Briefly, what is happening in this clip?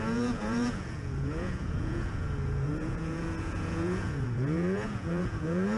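Polaris Axys snowmobile's two-stroke engine revving up and down over and over as the throttle is worked through deep powder.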